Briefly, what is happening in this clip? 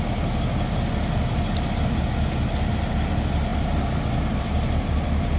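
Diesel engine of a parked fire truck idling steadily.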